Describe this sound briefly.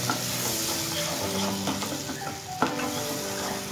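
Wooden spatula stirring curd into sizzling onion-and-spice masala in a nonstick kadai, with the hiss of frying and a few sharp knocks of the spatula against the pan. This is the curd being mixed into the fried masala for a curry.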